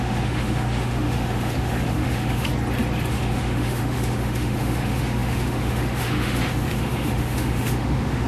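Salmon croquette patties frying in hot grease in a pan: a steady sizzle with many small crackles and pops, over a steady low hum.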